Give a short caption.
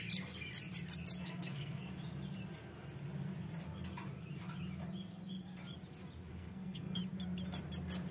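Velvet-fronted nuthatch calling: about seven short bursts, each a fast trill of high, thin notes.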